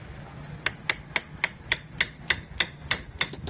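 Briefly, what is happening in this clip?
Wooden mallet tapping a carving gouge into a wooden panel.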